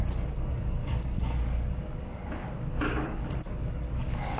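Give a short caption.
Dry-erase marker squeaking against a whiteboard in short strokes while writing, over a low steady hum.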